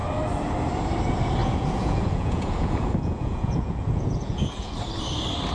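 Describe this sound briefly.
Go-kart driven hard through corners, its motor pitch rising and falling, under a heavy low rumble of wind buffeting the helmet-mounted microphone.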